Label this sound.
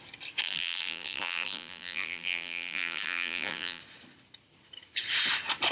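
book page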